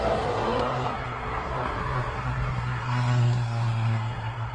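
Kick scooter rolling over sidewalk paving tiles, its wheels giving a steady rushing rumble, with city traffic running alongside. A low engine hum swells about three seconds in.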